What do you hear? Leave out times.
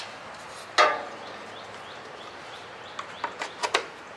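Plastic clicks and knocks from the mower's yellow oil drain valve and hose being handled and clipped back onto the engine.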